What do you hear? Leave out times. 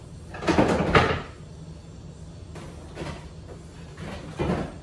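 Lower kitchen cabinet being rummaged through.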